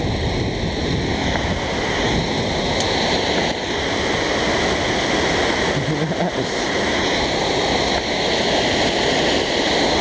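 Steady rushing noise of a bicycle ride, wind and tyre noise on the bike-mounted camera's microphone, blending with water pouring over a river weir, growing slightly louder toward the end.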